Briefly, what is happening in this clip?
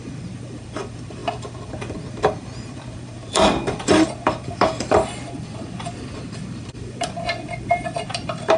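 Light metal clicks, taps and scrapes as the aluminium cylinder and head of a small air compressor pump are handled and fitted back on by hand.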